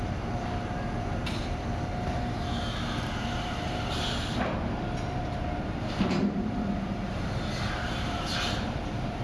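Steady low rumble with a constant mechanical hum from the docked car ferry's machinery. There is a brief louder thump about five and a half seconds in.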